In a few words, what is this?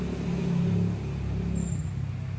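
vehicle engine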